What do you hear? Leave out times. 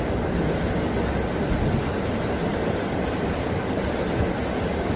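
Heavy rain falling steadily on rainforest foliage, a dense, even hiss.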